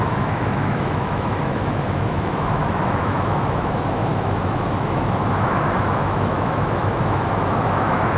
City skyline night wind - - Stereo Out
Field recording of city skyline at night.